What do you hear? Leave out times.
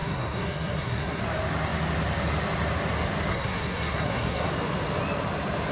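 Low steady rumble of an approaching diesel-electric passenger locomotive.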